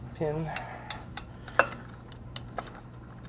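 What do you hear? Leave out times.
A 1966 Ford Mustang rear drum-brake shoe and its hardware being handled into place on the steel backing plate: irregular light metallic clicks, clinks and scrapes.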